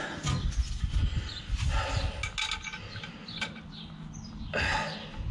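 Handling noise of a bolt being started by hand into a VW Beetle's clutch pressure plate: a few light metallic clicks and knocks, the loudest about four and a half seconds in, over rustling of gloved hands. Faint bird chirps in the background.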